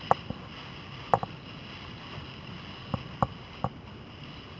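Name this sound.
sailboat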